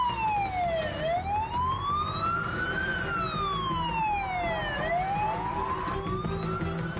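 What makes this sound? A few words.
police siren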